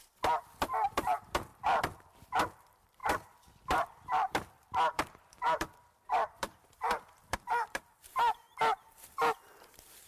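Squirrel-hunting hounds giving a treeing bark at the base of a tree: a fast run of short barks at about three a second, breaking off for a couple of seconds near the end and then starting again.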